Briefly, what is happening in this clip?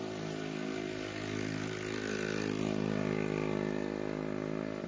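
Motorcycle-sidecar tricycle's engine running steadily close by, an even engine hum with road and wind hiss.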